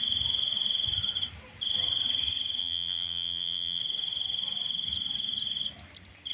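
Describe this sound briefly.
Insect trilling.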